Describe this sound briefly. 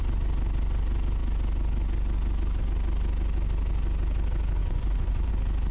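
Cummins 4BT four-cylinder turbo diesel idling steadily while still cold after a cold start, heard inside the cab with the engine sound distorted by the recording.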